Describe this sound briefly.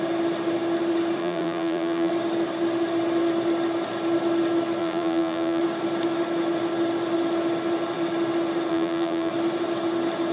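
Wave soldering machine running with a steady mechanical hum and one strong, constant low tone.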